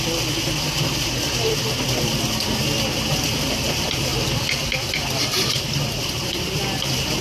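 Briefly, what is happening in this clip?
Metal utensils clinking and scraping against a bowl as guacamole is mashed and mixed. There are scattered sharp clinks.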